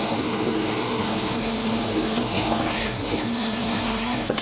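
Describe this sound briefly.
Plastic injection molding machine running.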